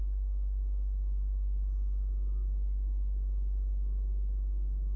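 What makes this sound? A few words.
laughter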